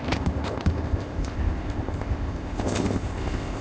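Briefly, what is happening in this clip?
Feral pigeons taking off from a wet pavement in a flurry of wing flaps.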